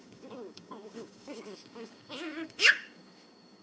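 Chihuahua puppy growling and grumbling in short bursts, then letting out one sharp, high-pitched bark about three seconds in.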